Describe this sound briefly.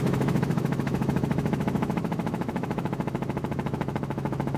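Robinson R44 Raven II helicopter in flight, heard from inside the cabin with the doors off. The rotor beats rapidly and the six-cylinder piston engine drones steadily.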